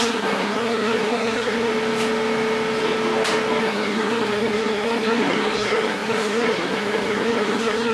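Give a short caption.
A steady hum held at two pitches, with a few short clicks over it.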